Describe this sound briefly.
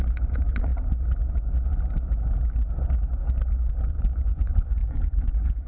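Steady low rumble of wind buffeting a bike-mounted camera's microphone, mixed with mountain bike tyres rolling on a gravel path.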